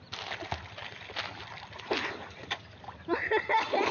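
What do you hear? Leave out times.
A person jumping into a pool.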